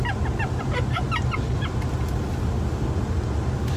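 A woman laughing in short choppy bursts for about the first second and a half, then fading out, over the steady low drone of a car's road and engine noise heard from inside the cabin.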